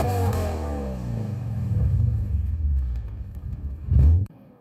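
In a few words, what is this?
car engine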